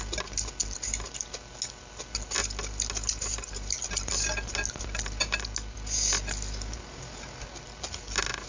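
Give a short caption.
Close-miked eating by hand.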